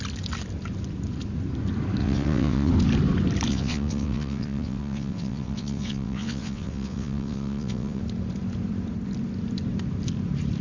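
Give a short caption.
Wet mud squelching and sloshing as hands scoop and press it, with scattered short clicks.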